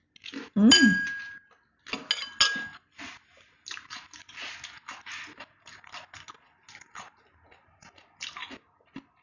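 A metal fork clinks against a plate three times in the first three seconds, each strike ringing briefly. Then comes softer, crackly crunching as pieces of honeydew melon are picked up and chewed.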